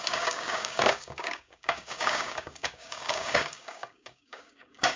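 Plastic toy ice-cream maker's hand crank and scraper grinding and crunching through frozen chocolate ice cream, in uneven bursts with short pauses. The crank turns in fits and starts because its plastic gear keeps slipping out of engagement.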